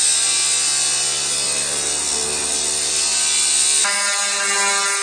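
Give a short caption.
Electric detail sander with a triangular pad running against wood, a steady motor hum whose pitch shifts between passes.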